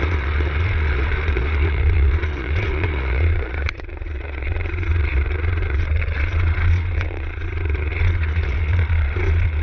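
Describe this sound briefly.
Enduro dirt bike engine running under changing throttle as the bike rides a rough, muddy track, with a heavy low rumble.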